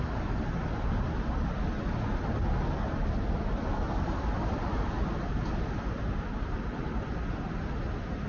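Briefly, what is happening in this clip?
City street ambience: a steady low rumble of passing road traffic.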